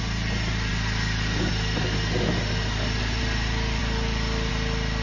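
An engine running steadily, a constant low hum that does not change in pitch or level.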